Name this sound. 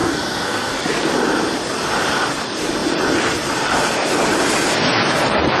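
skis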